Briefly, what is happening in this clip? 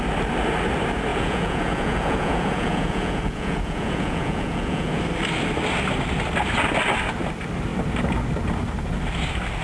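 Steady road and wind noise in the cabin of a moving Toyota Prius driven on battery power alone, with no engine running: a low tyre rumble and rushing air.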